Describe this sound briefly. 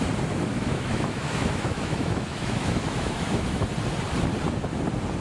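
Wind buffeting the microphone with a heavy, gusty rumble, over the wash of the sea.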